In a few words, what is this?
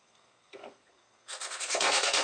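power drill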